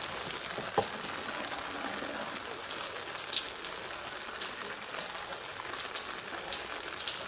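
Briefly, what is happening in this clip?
Steady rain falling, with irregular drops tapping sharply close by.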